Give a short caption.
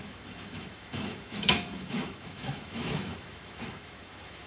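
A cricket chirping steadily and continuously in the background. Over it, rustling and light knocks as branches are handled inside a glass terrarium.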